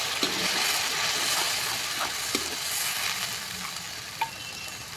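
Ginger-onion paste dropped into hot oil and onions in a kadhai: a loud sizzle that starts suddenly and slowly dies down. A few clicks and scrapes of a slotted steel spoon against the pan run through it.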